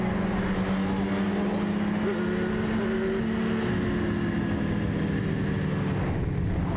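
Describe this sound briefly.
Motorcycle engine running at speed under heavy wind rush.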